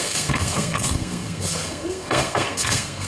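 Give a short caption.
About six sharp knocks and clunks, spaced irregularly, from handling the kitchen wall cabinet and the spirit level resting on its top during installation. The drill is not running.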